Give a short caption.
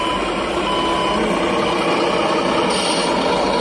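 Three short reversing-alarm beeps from a miniature RC cargo truck's sound module, over steady engine-like running noise. Two brief hisses come later.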